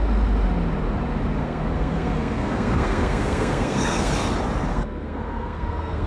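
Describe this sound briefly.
Audi A8 saloon driving on a road.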